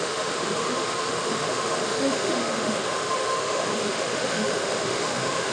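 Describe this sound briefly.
Handheld hair dryer blowing hot air onto a man's hair with a steady rushing whir, as the hair is being lifted loose with fingertips for styling.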